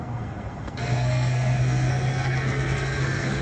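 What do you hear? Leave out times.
Mansory-tuned Bentley Bentayga SUV's engine under way.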